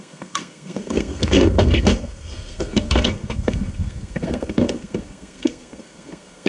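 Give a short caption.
Plastic Lego pieces clicking and knocking as a piece is pressed onto a model and the model is handled.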